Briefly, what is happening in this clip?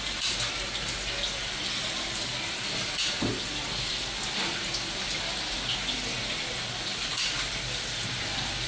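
Tap water running steadily into a stainless steel sink, with about eight sharp knocks scattered through it, the loudest sounds.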